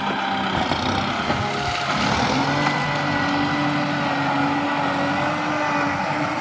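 Kubota tractor's diesel engine running steadily as its front loader works a gravel pile, the engine note rising about two seconds in.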